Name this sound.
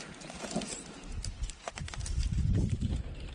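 footsteps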